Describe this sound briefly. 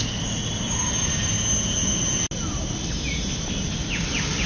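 Outdoor park ambience: a steady high insect drone over a low rumble.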